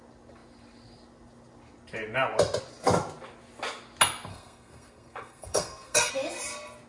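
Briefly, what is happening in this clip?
A serving spoon clinking and scraping against a glass baking dish and bowls as meat sauce is spooned onto a lasagna layer.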